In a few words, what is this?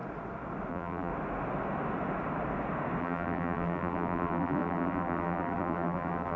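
jet engine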